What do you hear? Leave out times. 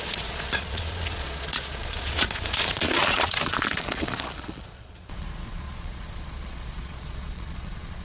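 A car tyre rolling over and crushing objects, in several short clips: bursts of crunching and crackling, including the hard candy shells of a ball covered in coated chocolates, over the low rumble of the car's idling engine.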